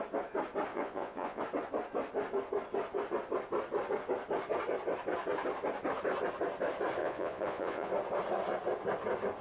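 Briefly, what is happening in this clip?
Industrial steam tank locomotive working hard up a steep bank.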